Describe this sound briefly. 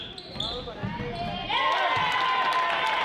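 Girls' basketball game in an echoing school gym: the ball bouncing on the wooden floor, with players and spectators calling out.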